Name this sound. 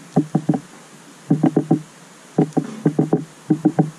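bird pecking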